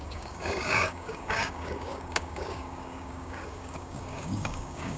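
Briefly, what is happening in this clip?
A large dog lapping water from a plastic pond tub.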